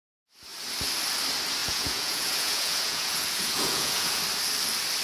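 Steady, echoing noise of an indoor swimming pool hall, with water washing and air handling blended into one even hiss, starting about half a second in. A few short low thumps come in the first half.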